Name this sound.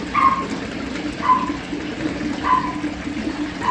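animal call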